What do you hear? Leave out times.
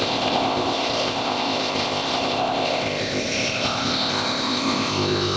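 Engines running steadily on a concrete paving site.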